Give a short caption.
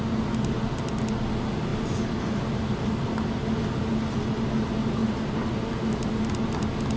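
Steady machine hum and hiss, like a fan running.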